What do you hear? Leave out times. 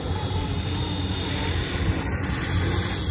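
Electric RC scale helicopter flying, a steady low hum from its rotor and drive that grows gradually louder as it comes closer. It runs quiet on a 3D-printed carbon-fibre PETG main gear, which the pilot credits for making it quieter than the stock gear.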